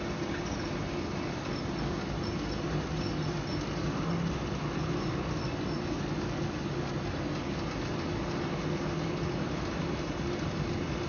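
Aquarium filter pump running: a steady low hum under an even hiss.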